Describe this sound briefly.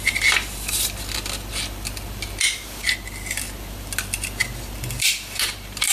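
A thin metal screwdriver prying and scraping at the white plastic housing of an IKEA LEDARE LED bulb, with irregular sharp clicks and short scrapes as pieces of the plastic crack off.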